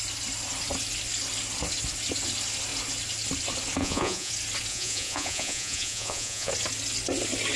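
Oil sizzling steadily as food deep-fries in a pan, with a few sharp knocks and clinks of kitchen utensils, the loudest about four seconds in and just after seven seconds.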